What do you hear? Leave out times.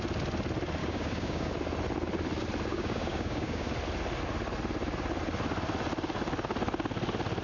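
UH-60 Black Hawk helicopter taxiing on the ground.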